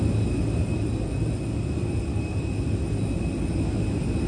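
Steady roar of jet aircraft engines running at the airport, with a steady high-pitched whine over a low hum.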